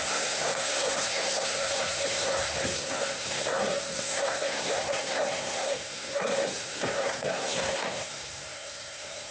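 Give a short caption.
Wet tomato and onion paste sizzling as it hits hot oil in a metal pot, with a metal ladle stirring and scraping against the pot a few times.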